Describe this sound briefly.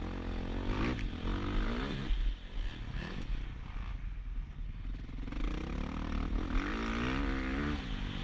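Motocross dirt bike engine revving hard and backing off again and again.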